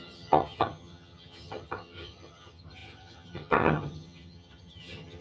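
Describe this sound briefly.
A handful of sharp knocks and thuds as dried garden waste is handled and loaded into a wheelbarrow.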